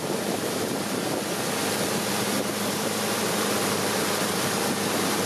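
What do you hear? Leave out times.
Long-tail boat under way, its engine running steadily, with wind rushing over the microphone.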